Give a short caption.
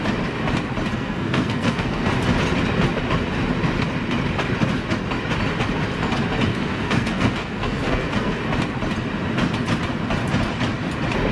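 A train running along the track: a steady rumble and rattle of wheels on rails that carries on without a break.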